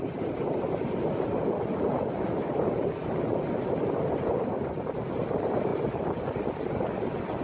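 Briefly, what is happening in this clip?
Steady engine and water noise on board a harbour excursion boat under way, an even rumble with no breaks.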